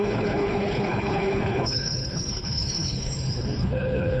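Delhi Metro train arriving at an underground platform: a steady rumble with a whining squeal from the wheels and brakes. About two seconds in the sound changes abruptly, and near the end a steady electric whine of several tones sets in over the rumble.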